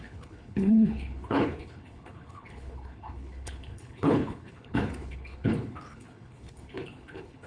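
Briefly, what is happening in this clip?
Close-up eating sounds: wet chewing and mouth smacks in an irregular run of short clicks, with a few light clinks of dishes.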